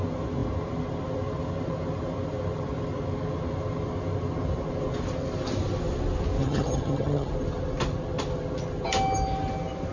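Mowrey hydraulic elevator car descending slowly, with a steady hum and rumble from the ride. Near the end come a few clicks, then a louder click and a short single-tone beep as the car arrives.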